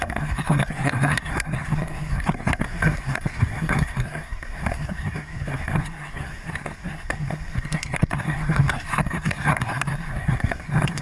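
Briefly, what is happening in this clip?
Mountain bike ridden fast down a dirt forest singletrack, heard from a camera fixed to the bike: steady tyre and rolling noise with constant irregular rattling and knocks as the bike and mount jolt over bumps.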